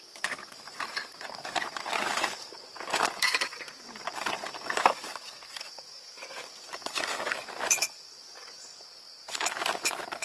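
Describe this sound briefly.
Insects droning steadily at a high pitch, with irregular rustling and light clinks and knocks of things being handled.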